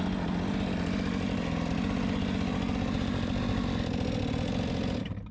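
Chainsaw running steadily at high revs, then dropping away sharply about five seconds in.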